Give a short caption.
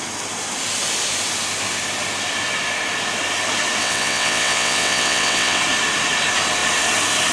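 Steady hiss of steam from 0-6-0T tank locomotive No.1 'Lord Roberts', built by Neilson Reid in 1899, as it moves slowly into the platform, steam venting from its top and from its cylinder drain cocks.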